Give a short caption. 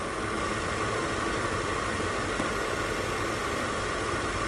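A steady, even hiss of background room noise with a faint steady hum in it, unchanging throughout, with no distinct knocks or puffs standing out.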